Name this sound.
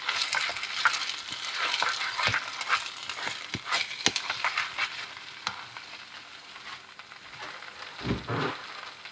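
stirring pot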